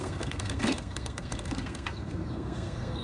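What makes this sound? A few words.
ambience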